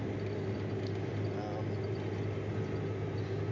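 John Deere 9420 tractor's six-cylinder diesel engine running steadily under load with a low drone, heard inside the cab while the tractor pulls a seven-shank ripper.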